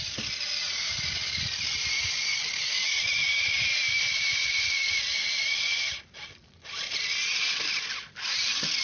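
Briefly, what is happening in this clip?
Small geared electric motor of a homemade toy tractor whirring at a high pitch.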